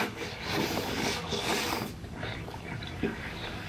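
Close-up wet chewing and mouth clicks of a man eating naan dipped in masala paneer curry. The chewing is densest in the first two seconds, then thins out.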